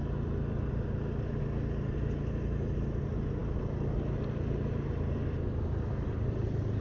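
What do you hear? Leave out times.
Ride through city traffic.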